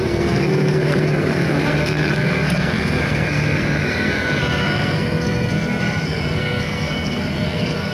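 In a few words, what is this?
traffic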